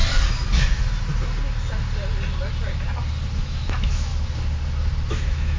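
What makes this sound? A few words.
bus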